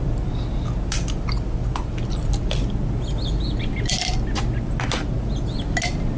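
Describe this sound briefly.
Thin, crisp sesame tuiles clicking and tapping against each other as they are picked up and handled.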